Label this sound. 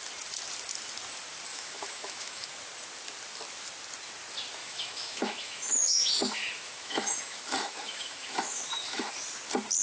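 knife chopping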